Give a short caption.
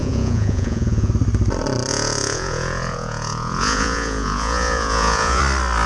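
ATV engine revving unevenly under load, its pitch rising and falling with the throttle as it climbs a steep dirt hill.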